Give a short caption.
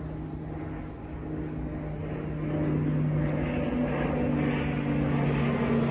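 An aircraft engine droning overhead, growing steadily louder as it approaches.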